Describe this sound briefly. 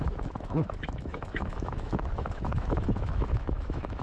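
Hooves of a paso horse beating rapidly and evenly on asphalt in its paso gait, over a steady low rumble.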